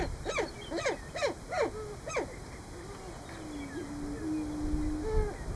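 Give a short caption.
Greater prairie-chicken males booming.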